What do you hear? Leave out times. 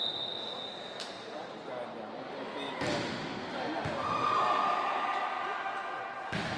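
Indoor volleyball match in an echoing sports hall.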